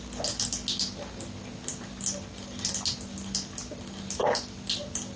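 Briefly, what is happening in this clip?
A person drinking water from a glass.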